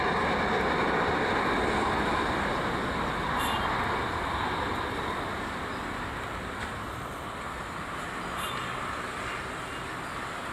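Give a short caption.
Boeing 777-300ER's GE90 engines at takeoff thrust, the jet noise fading as the airliner rolls away down the runway.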